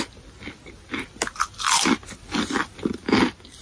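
A person chewing a mouthful of crunchy tomato-flavoured snacks: faint, irregular crunches, the loudest about two seconds in.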